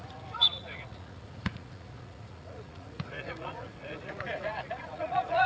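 Four sharp thumps of a soccer ball being kicked, irregularly spaced, the loudest about one and a half seconds in, with players shouting in the distance over a steady low hum.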